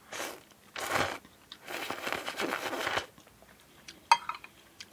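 Person slurping instant ramen broth and noodles loudly off a spoon: two short slurps, then a longer one of about a second. A single sharp click follows near the end.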